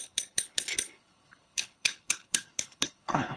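A brass rod tapping on the pressed-steel floor plate of a Norinco JW15 .22 LR magazine, driving it back into place to close the magazine. It makes rapid, even light metallic taps, about four to five a second, with a pause about a second in, then a second run of taps and a short scrape near the end.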